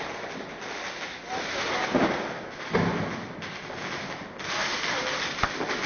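Many New Year's fireworks and firecrackers going off around a city street in a dense, continuous din, with heavier booms about one and a half and two and a half seconds in and a sharp crack near the end.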